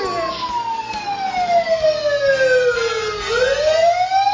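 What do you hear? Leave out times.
A wailing siren.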